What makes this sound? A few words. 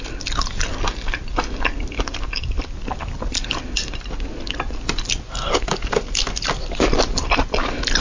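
shrimp peeling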